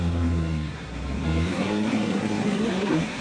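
BMW E39 540i's V8 through a straight-piped exhaust, running just after its first start and revved. The note holds steady, dips, then rises about one and a half seconds in, holds, and drops back near the end.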